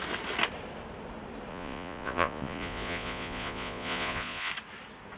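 A plastic bag rustling and a few light clicks as steel coach bolts are handled and set into holes in a timber frame. The rustling comes in two spells, with the clicks about two and a half seconds in.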